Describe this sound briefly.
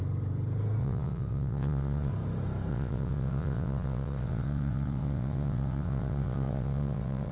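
Side-by-side UTV engine running from on board as it drives a muddy trail, its pitch rising and falling with the throttle.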